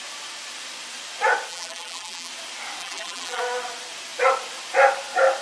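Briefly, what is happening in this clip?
Belgian Malinois barking at night: about fourteen sharp barks in irregular bursts of one to five.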